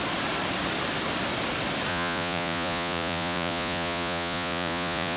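Steady rushing roar of the many cascades of the Kravice waterfalls pouring into the pool below.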